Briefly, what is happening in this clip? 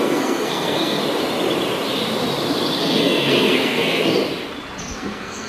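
Outdoor birdsong ambience: several birds chirping and trilling over a steady rushing background noise.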